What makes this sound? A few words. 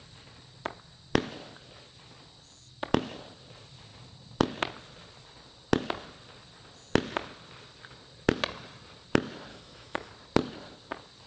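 firework battery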